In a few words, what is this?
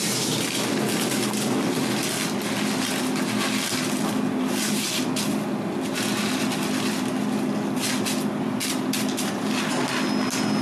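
kitchen fan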